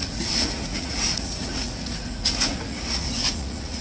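Gas burner of a propane pizza oven running with a steady low rumble, with a few faint, brief scrapes as the metal pizza peel carries the finished pizza out of the oven.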